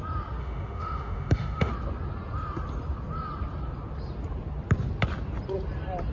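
Sharp thuds of a soccer ball being struck and handled during goalkeeper drills, in two pairs about a third of a second apart, one pair near the middle and one near the end. Behind them, a faint call repeats at an even pace through the first half, like a crow cawing.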